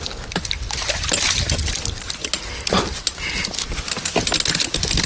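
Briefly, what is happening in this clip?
Irregular clicks, taps and rustling from handling a freshly landed crucian carp and the float-fishing tackle.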